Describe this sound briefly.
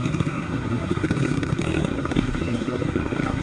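Kawasaki KX250 dirt bike engine pulling through mud, the revs rising and falling again and again, with some clattering from the bike.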